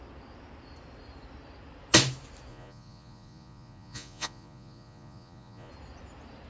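Daisy Red Ryder spring-air BB gun firing once: a single sharp pop about two seconds in. Two faint ticks follow about two seconds later.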